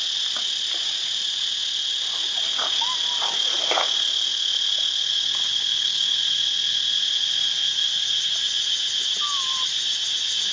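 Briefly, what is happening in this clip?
Steady high-pitched insect drone in tropical forest, with a few short, bending calls now and then from a bird or animal.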